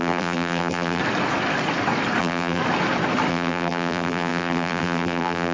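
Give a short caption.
Whole chickens deep-frying in a large vat of hot oil: a steady sizzling hiss of bubbling oil, with scattered light clicks of metal tongs and skimmer against the fryer.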